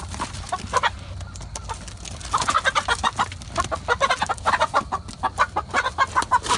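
Chickens clucking and squawking in quick, agitated series during a rooster's mating scuffle with a hen, starting about two and a half seconds in after a few scattered scratches and clicks. A brief loud rustle near the end.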